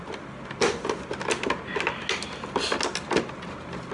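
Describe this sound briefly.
Irregular clicks, taps and light crinkling of cosmetic packaging being handled and opened.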